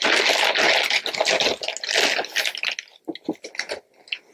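Plastic bag crinkling and damp sphagnum moss rustling as it is pulled out by hand and dropped into plastic tubs. A dense crackle for the first two to three seconds, then a few scattered crackles.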